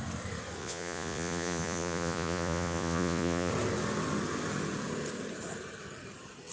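Street traffic: a motor vehicle's engine passing close, growing louder to about two and a half seconds in and then fading away.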